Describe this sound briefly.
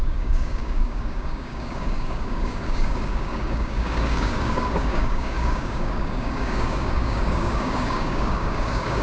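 Norfolk Southern double-stack container train rolling past: a steady rumble of freight-car wheels on the rails that goes on without a break.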